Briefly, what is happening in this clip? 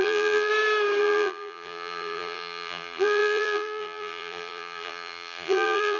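Steam whistle of Norfolk & Western No. 475, a Baldwin-built 4-8-0 steam locomotive, sounding two long blasts, a short one and a final long one: the standard grade-crossing signal. Between the blasts the locomotive's steam hisses steadily.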